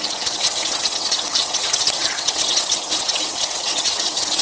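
Dum aloo gravy sizzling in a kadai on the gas: a steady crackling hiss.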